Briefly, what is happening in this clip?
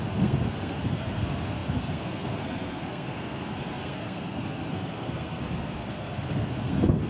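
Floodwater gushing through the open crest gates of the Kabini dam spillway: a steady, loud rush of falling water, with a few louder low gusts of wind on the microphone.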